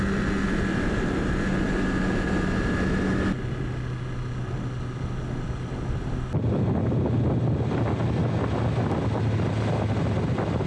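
BMW S1000RR inline-four engine running at a steady highway cruise, with wind and road noise. The sound changes abruptly twice, and after the first change, about three seconds in, the engine holds a lower steady note.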